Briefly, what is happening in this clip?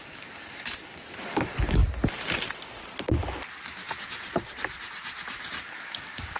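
Irregular sharp knocks, cracks and rustles of a long dead wooden branch being dragged and handled over the forest floor, along with footsteps.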